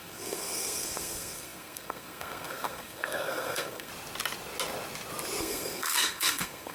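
Handling noise of a handheld camera being moved along a rifle: a soft hiss lasting about a second, a few light clicks, then a quick cluster of louder clicks and knocks about six seconds in.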